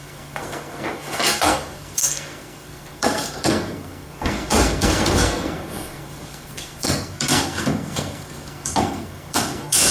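Irregular clicks, taps and short scrapes of a hand tool and fingers working on the plastic and metal parts of a Maytag Neptune washer's door-lock assembly, refitting a retaining spring and a wire terminal.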